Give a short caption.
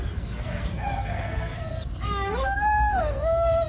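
Scattered farmyard fowl calls.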